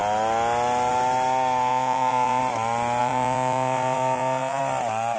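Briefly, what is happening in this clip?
Large two-stroke chainsaw of the Stihl 070 type ripping lengthwise through a hardwood board.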